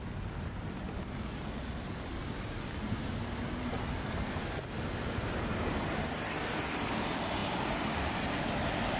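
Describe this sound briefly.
Road traffic on a rain-wet road.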